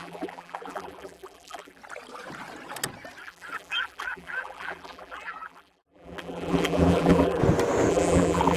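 Storm wind buffeting the microphone, with water noise, loud and gusty from about six seconds in after a brief silence. Before it come quieter mixed sounds with a string of short repeated calls.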